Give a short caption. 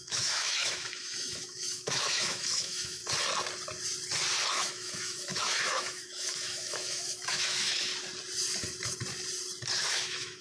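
Damp cement being crumbled by hand and dropped in lumps into a plastic basin holding water: gritty crumbling.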